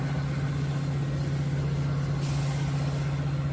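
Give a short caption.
Metra diesel passenger locomotive idling at a standstill, a steady low drone that holds even throughout.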